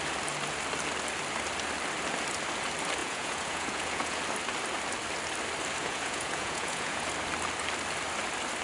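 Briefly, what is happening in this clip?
Steady rain falling on wet garden foliage, a dense, even patter of drops.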